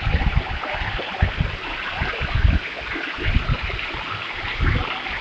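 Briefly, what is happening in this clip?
Floodwater rushing and churning steadily, with irregular low thumps on top.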